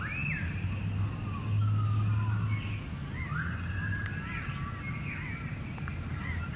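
Dawn chorus of several birds: scattered faint whistles and short chirps, one call sliding upward about half a second in, over a low steady hum.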